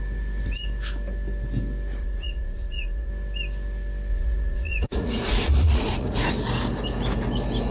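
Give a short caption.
Newly hatched quail chicks peeping.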